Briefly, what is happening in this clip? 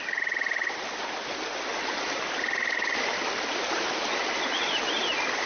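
A steady rushing noise like flowing water.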